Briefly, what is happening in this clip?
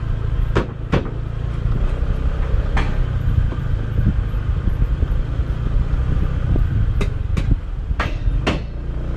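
Motorcycle riding along, its engine and the wind making a steady low rumble.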